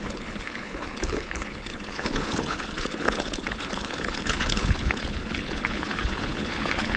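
Mountain bike tyres rolling over loose gravel: a steady crackle of small stones with scattered ticks and rattles.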